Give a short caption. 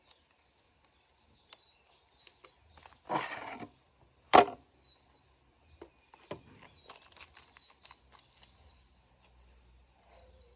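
Hands and tools working on a Stihl MSA 120 C battery chainsaw with its motor off.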